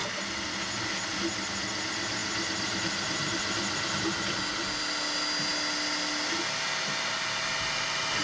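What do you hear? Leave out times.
Desktop 3D printer running.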